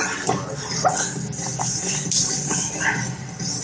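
Two grapplers scuffling on a padded mat, with scattered brief knocks and rustles and short grunts of effort.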